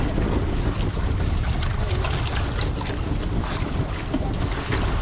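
Wind buffeting the microphone on a small boat at sea, over the steady rush of water.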